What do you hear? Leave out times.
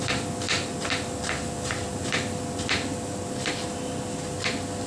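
Kitchen knife slicing ridge gourd into rounds on a plastic cutting board.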